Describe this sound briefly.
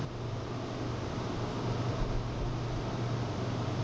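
Steady low mechanical hum of running commercial kitchen equipment, such as a ventilation fan.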